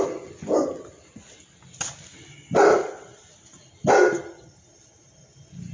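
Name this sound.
dog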